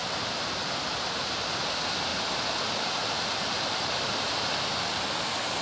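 River water rushing over a small rocky waterfall into a pool, a steady, even rush.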